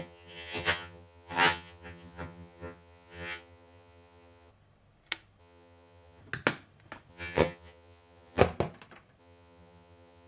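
Makeup compacts and cases being handled on a table: about a dozen sharp clicks and taps, irregularly spaced, as lids snap open and shut and cases are picked up and set down.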